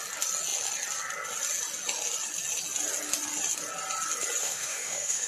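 Arc welding by an OTC robotic welding torch on steel: a steady crackling sizzle from the arc, thick with fine rapid pops.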